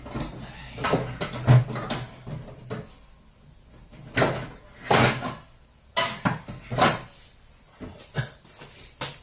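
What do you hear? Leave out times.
Kitchen knocking and clatter.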